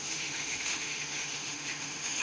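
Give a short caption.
Full cream milk pouring in a steady stream into a metal karahi, splashing as the pan fills.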